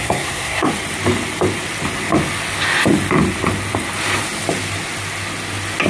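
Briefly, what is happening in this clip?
Banana slices sizzling in hot butter in a metal kadai, with a wooden spatula knocking and scraping against the pan at irregular moments as they are stirred and mashed.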